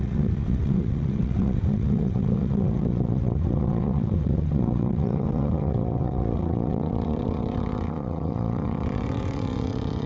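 Close ATV engine running steadily, typical of a Can-Am Outlander XMR 1000's V-twin, while an engine revs up and down in repeated rising and falling sweeps from about three seconds in.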